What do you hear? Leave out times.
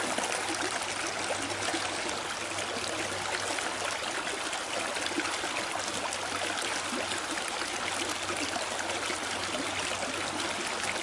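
Shallow rocky stream running steadily over and between stones.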